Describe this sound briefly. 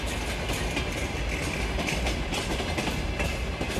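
Freight train of gondola wagons and tank cars rolling past close by, its wheels clattering over the rail joints in a steady rumble.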